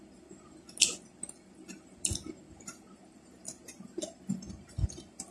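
A person eating: quiet chewing and wet mouth clicks over a mouthful of pork larb, with two sharper clicks about a second in and again a second later, and a run of soft low thuds from the chewing near the end.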